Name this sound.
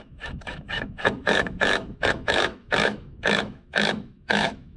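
wood rubbing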